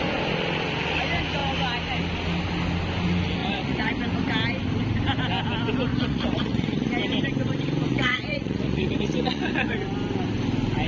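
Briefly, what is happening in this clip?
Road traffic running steadily, with the low hum of car and motorcycle engines, and people's voices over it.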